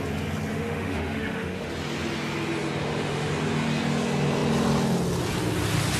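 Engine of a small propeller plane droning as it flies low past, its pitch falling as it goes by, with a rush of noise near the end.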